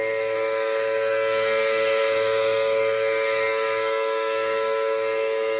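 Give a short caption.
Federal Signal Thunderbolt 1000T rotating outdoor warning siren sounding a steady tone at full pitch, the two-note chord of its 4/5-port chopper holding without rising or falling.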